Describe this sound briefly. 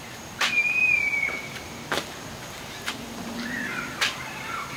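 Sneakers landing on a thin exercise mat over concrete during repeated lateral jumping burpees.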